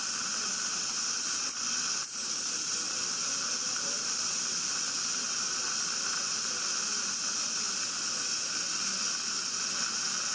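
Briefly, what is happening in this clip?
Dental suction hissing steadily without a break.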